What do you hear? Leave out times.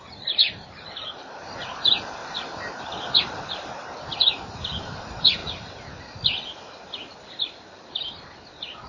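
Outdoor birdsong.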